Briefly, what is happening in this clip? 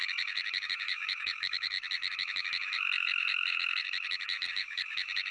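Pine woods treefrogs and Cope's gray treefrogs calling together at close range. A continuous, very fast clicking chorus runs throughout, typical of pine woods treefrogs.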